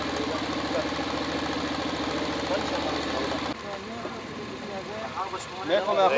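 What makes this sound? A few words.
engine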